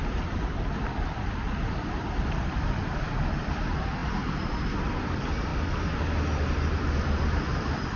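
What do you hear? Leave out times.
Busy city street traffic: a steady rumble of passing cars and other vehicles, with engines swelling louder as vehicles go by.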